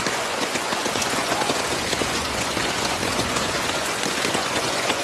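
Heavy rain falling: a steady hiss thick with the small ticks of drops striking surfaces.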